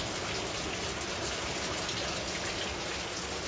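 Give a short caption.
Steady rain falling on a rooftop: an even hiss of rain with many sharp individual drop hits through it.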